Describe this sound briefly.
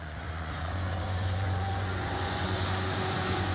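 Class 66 diesel locomotive's EMD two-stroke V12 engine running as the locomotive draws slowly in alongside the platform.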